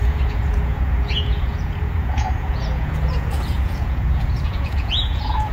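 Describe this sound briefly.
Small birds chirping now and then.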